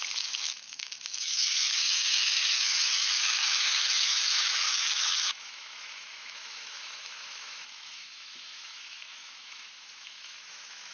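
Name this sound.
frying food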